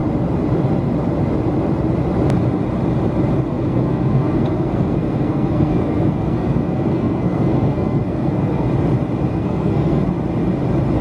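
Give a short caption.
Steady cabin drone of a Boeing 737-500 airliner in flight, its CFM56-3 turbofans humming under a constant rush of air.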